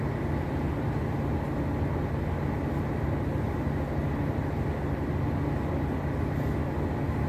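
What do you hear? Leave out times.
Renault Citybus 12M diesel bus heard from inside the passenger cabin: the engine and drivetrain whine glides in pitch.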